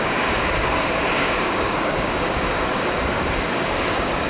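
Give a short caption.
Boeing 747-400D's four jet engines running at taxi power as the airliner rolls along the taxiway.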